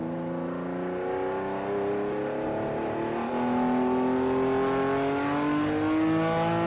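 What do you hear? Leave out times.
Car engine accelerating up through the gears.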